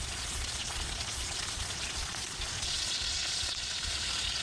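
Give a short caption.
Pork belly with onion and mushrooms sizzling and spitting in oil in a frying pan over a gas burner, with the clicks and scrapes of metal tongs turning the pieces. The sizzle swells and softens several times.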